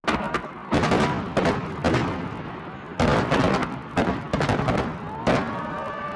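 Fireworks display: aerial shells bursting in quick succession, sharp bangs about one to two a second, each trailing into crackle. A steady whistling tone comes in near the end.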